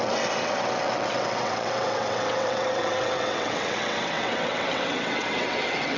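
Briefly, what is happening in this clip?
Street traffic and a tram running on its street-level tracks.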